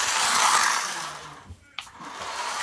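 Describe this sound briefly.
Toy remote-control car's small electric motor whirring as it drives over a floor mat.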